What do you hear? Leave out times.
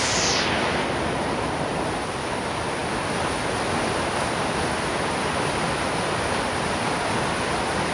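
Hailstorm: hail and heavy rain pelting down in a dense, steady roar of noise.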